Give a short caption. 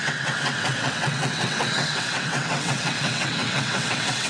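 1888 LNWR 'Coal Tank' 0-6-2 tank steam locomotive working with a short train: steam hiss and wheels clattering over the rail joints.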